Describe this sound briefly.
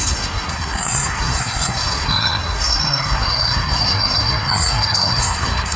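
Small songbirds calling over and over: many sharp, high chips and a few short whistled notes, heard over the steady hiss of rain.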